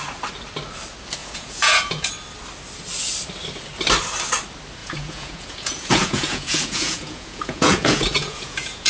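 Handling noise close to the microphone: scattered knocks, rubs and light clinks as objects are moved about, the loudest a few seconds apart near the middle and end.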